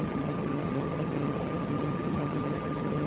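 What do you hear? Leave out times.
Airbus A320-family airliner heard from a window seat over the wing in flight: a steady cabin roar of engines and rushing air.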